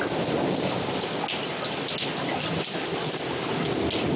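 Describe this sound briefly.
Steady rain falling, with many close raindrops ticking.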